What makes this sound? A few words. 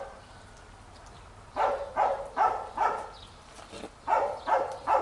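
dog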